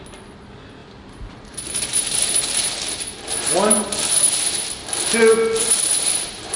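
Heavy steel chains hanging from a loaded barbell jangling and clinking during back squats, starting about one and a half seconds in and swelling with each rep, with a short pitched sound about every second and a half.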